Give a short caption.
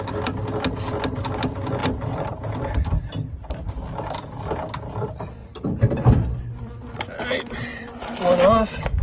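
Manual trailer tongue jack being cranked up, its gears grinding with a faint repeating whine, to lift the hitch and take the load off the weight distribution bars.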